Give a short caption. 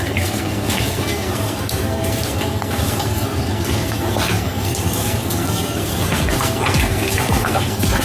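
Tap water running into a plastic basin in a stainless steel sink as beef tripe is washed and wrung by hand.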